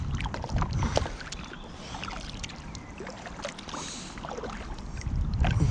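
Paddling on a paddleboard: irregular small splashes and knocks of the paddle in the water. Underneath is a low rumble that grows louder near the end.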